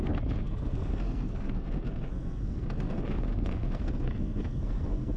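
Wind buffeting the microphone of a bike-mounted camera as a mountain bike rolls fast down a dirt singletrack, with a steady rumble from the tyres and many small rattling clicks from the bike over bumps.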